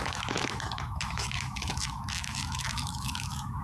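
Plastic foil ice-lolly wrapper crinkling and tearing as it is pulled open by hand: a run of sharp crackles that thins out toward the end.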